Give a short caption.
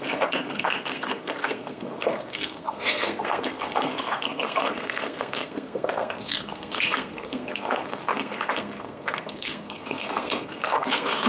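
Jjapagetti black-bean noodles being slurped and chewed close to the microphone: a run of wet chewing smacks and clicks.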